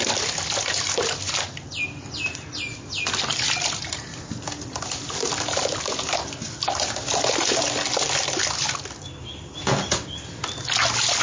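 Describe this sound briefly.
Wet chunks of baking soda and cement being squeezed and crumbled by hand in a tub of water.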